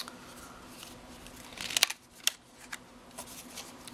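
Cardboard and paper packaging being handled: a few short crinkles and snaps, the loudest cluster about halfway through and another soon after, over a faint steady hum.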